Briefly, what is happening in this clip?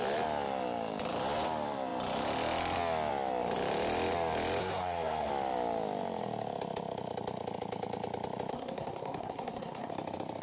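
McCulloch 47A two-stroke chainsaw engine running with its bar and chain off, at a steady speed.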